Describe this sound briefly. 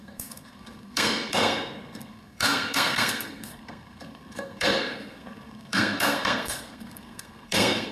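A wood chisel struck again and again as it is driven into old elm to chop out a joint.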